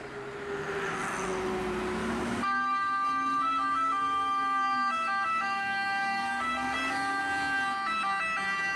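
Fire engine siren switched on about two and a half seconds in, sounding steady tones that shift in pitch now and then, over the diesel engine of a MAN aerial ladder truck pulling away, its low engine note rising and falling with the throttle.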